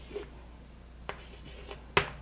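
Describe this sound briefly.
Chalk writing on a blackboard: short, irregular taps and strokes of the chalk, faint, with quiet gaps between them.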